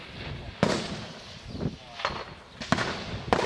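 Rifle shots from elsewhere on the range: three sharp cracks, one about half a second in and two close together near the end, each trailing off.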